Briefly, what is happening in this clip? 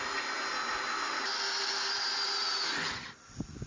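DeWalt 20V cordless drill running into a steel I-beam flange, its motor whining under load.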